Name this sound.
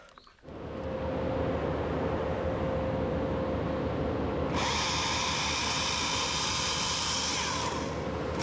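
chainsaw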